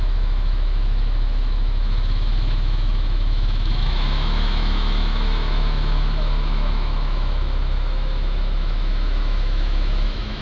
small Town, Traffic Sound, Next to the Agricultural land